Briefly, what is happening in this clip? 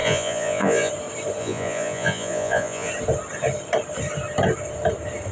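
Wooden spatula stirring chicken pieces in a karahi, with soft irregular knocks and scrapes against the pan over a faint sizzle of oil.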